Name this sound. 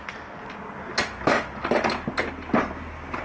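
bench vise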